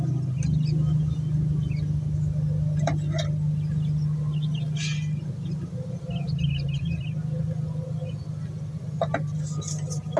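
PVC pipes and fittings being handled and pushed together, giving scattered small clicks and a louder pair of sharp knocks about nine and a half seconds in, over a steady low hum. Faint bird chirps.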